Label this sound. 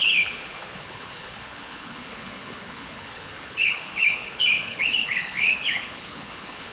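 songbird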